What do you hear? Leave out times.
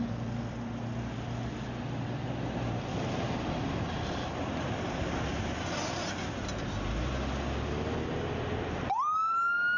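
Fire engine pulling out of the station, its engine running with a low rumble.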